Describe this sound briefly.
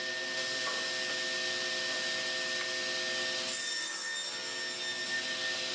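Sliding table panel saw running steadily, a constant whine of several tones over a hiss.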